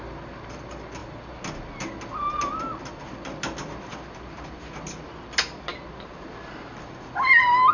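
Domestic cat meowing: two faint short meows, one near the start and one about two seconds in, then a louder wavering meow near the end. A few sharp clicks fall between them, the strongest about five seconds in.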